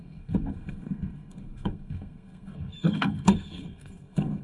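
A utility knife blade trimming a small plastic plug, giving short squeaks about three seconds in among light clicks and handling noise.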